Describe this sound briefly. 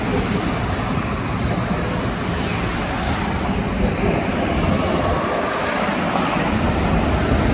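Road traffic noise from passing vehicles.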